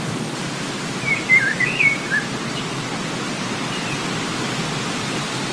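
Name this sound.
songbird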